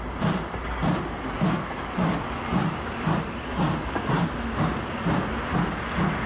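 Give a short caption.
Train wagons' wheels clicking over rail joints as the carriages roll past close by. The clicks come faster as the train picks up speed leaving the station.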